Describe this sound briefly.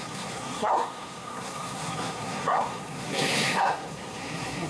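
A dog barking.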